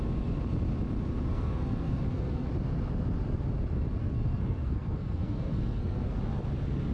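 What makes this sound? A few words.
motorcycle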